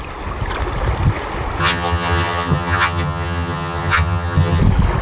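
Wind buffeting the microphone in a steady low rumble over choppy river water lapping, with three sharp water splashes at the kayak.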